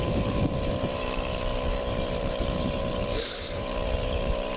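Small scooter engine running at a steady pitch while riding a rough dirt trail, over an irregular low rumble.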